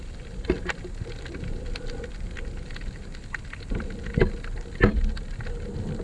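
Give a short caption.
Underwater sound picked up through a camera's waterproof housing.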